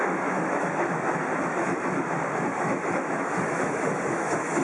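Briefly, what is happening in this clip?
DR Class 23.10 two-cylinder 2-6-2 steam locomotive departing under steam, making a loud, steady noise of exhaust and escaping steam as it comes up alongside.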